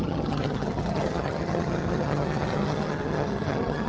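Helicopter flying low overhead, its rotor and engine sounding steadily, the pitch sinking slightly as it passes.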